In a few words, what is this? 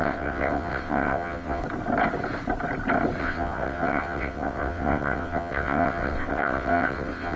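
kayak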